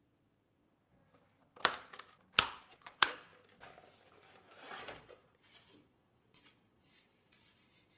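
CNC-cut plywood panels knocking against each other as a stack is handled: three sharp wooden clacks, then a sliding scrape and a few faint taps.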